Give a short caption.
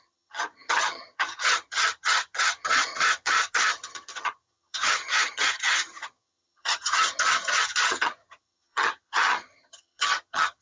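A small stiff wire hand brush scrubbed back and forth over a greasy metal exhaust heat shield, scraping off caked grime.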